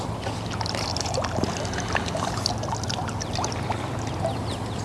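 Light splashing and dripping water as a hooked fish is played in at the surface close to the bank on a fishing pole, over a steady low rumble.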